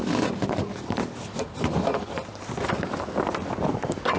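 Stiff awning fabric rustling and crinkling in uneven scrapes and flaps as it is pulled and fed into the awning's roller tube.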